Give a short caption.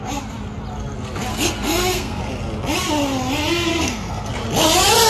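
HB Racing D819RS 1/8-scale nitro buggy engine revving up and down as it laps a dirt track, with quick rises and falls in pitch through the jumps and corners.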